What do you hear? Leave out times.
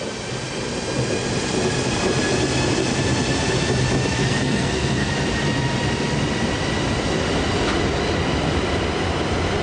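A long passenger train rolling past close by as it gathers speed, with the steady rumble and clickety-clack of locomotive and coach wheels on the rails.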